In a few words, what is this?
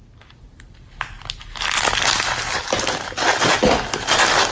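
plastic bag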